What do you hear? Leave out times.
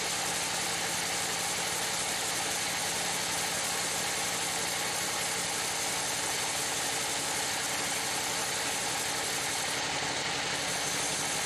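Log band sawmill running and sawing through a beam of rain-tree (trembesi) wood: a steady machine drone.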